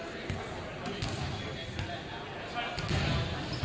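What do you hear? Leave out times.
Indistinct chatter echoing around a large gymnasium, with scattered sharp thuds and knocks.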